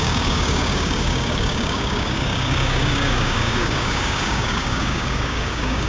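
Road traffic on a city street: a steady low rumble of vehicle engines and tyres passing by.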